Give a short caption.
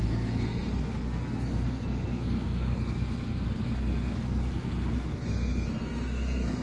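Diesel engine of heavy earthmoving machinery running steadily with a deep low drone.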